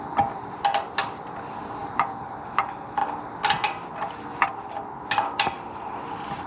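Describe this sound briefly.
Metal tool clicking and clinking in short irregular bursts as the bolts on a BMW 340i's exhaust valve bracket are tightened down in small turns.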